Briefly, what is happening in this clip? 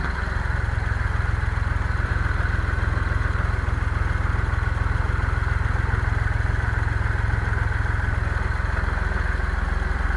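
Zetor 5245 tractor's four-cylinder diesel engine heard from inside the cab, running steadily at idle.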